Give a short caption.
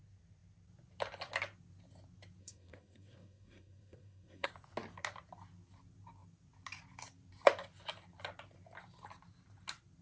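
Hard plastic toy pieces of a Play-Doh ice cream truck playset handled on a tabletop.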